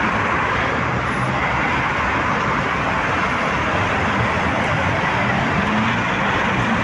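Steady road traffic: cars running past on a busy city street, with a faint engine hum rising about two-thirds of the way through.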